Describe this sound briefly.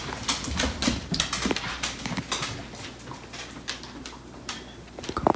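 Dogs' claws clicking and scrabbling on a hardwood floor in many short, irregular taps as a flat-coated retriever puppy and an older dog move about.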